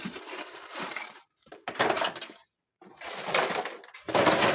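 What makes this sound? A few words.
rocks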